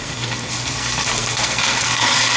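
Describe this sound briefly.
Margarine sizzling in a hot stovetop sandwich toaster as buttered bread toasts in it, the margarine still cooking off.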